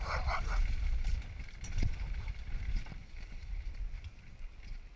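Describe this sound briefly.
Wind buffeting and rumble on a fast-moving action camera, with knocks and rattles from bumps along a dirt trail.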